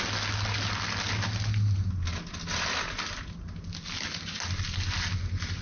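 Clear plastic bag crinkling and crackling as it is handled and opened around a small salt shaker. The crinkling is busiest in the first two seconds, with a sharp crackle right at the start, then thins to scattered crinkles.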